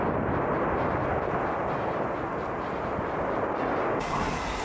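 Explosive volcanic eruption: a continuous deep rumble packed with rapid low cracks and booms, slowly easing off.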